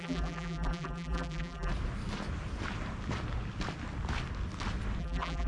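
Footsteps of a walker on a cobblestone street, about two steps a second, each a short crisp tap, over a steady low rumble. One step near the end is louder than the rest.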